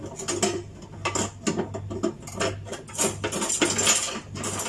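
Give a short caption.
Metal kitchen utensils and pans clinking and clattering in a quick, irregular run of knocks, with a low hum beneath.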